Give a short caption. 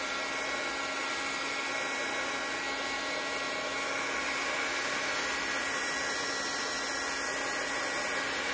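Small handheld craft heat gun running steadily over freshly poured epoxy resin to pop bubbles.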